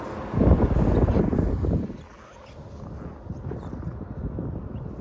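Wind buffeting the microphone: a low rumble that swells loudest about half a second in for a second and a half, then drops to a fainter rush.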